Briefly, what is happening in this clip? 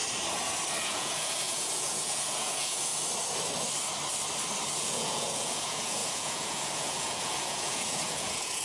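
Ballorex B7KS-CW130 high-pressure washer spraying a continuous jet of water onto a car's body and wheels, a steady hiss.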